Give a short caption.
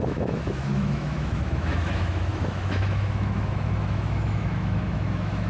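Diesel engine of a log-laden articulated lorry pulling away, running with a steady low drone.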